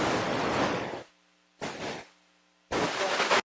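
Three bursts of loud, even hiss coming over a webinar audio line, each cutting off abruptly to dead silence, the longest first.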